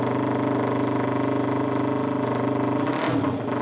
day of champions ... silverstone ... pit lane walkabout ... rode lavaliers clipped to hat to ls 11 ...